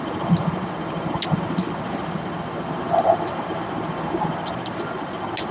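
A few scattered small, sharp plastic clicks as an automotive wiring connector and a terminal pin are worked by hand, with the loudest click about five and a half seconds in. The pin is the wrong size for the cavity and will not seat.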